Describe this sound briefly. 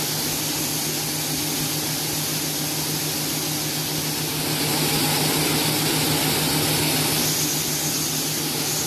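Grain destoner machine running: a steady motor hum under a loud hiss of grain moving across its deck.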